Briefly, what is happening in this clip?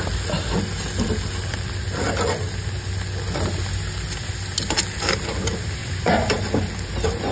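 Bone-in steaks sizzling on a grate over hot charcoal.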